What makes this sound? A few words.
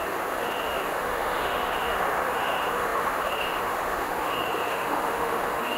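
bird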